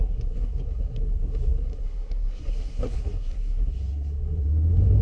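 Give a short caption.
Ford F-150's 3.5-litre twin-turbo EcoBoost V6, heard from inside the cab under hard acceleration.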